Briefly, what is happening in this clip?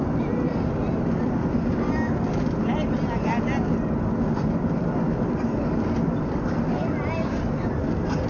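Engine and road noise of a moving passenger vehicle heard from inside by an open window: a steady low rumble and drone with rushing air, holding an even level throughout.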